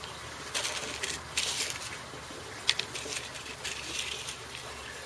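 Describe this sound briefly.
Small homemade TLUD gasifier stove packed with chopped kindling being tapped and jostled to settle the wood tightly.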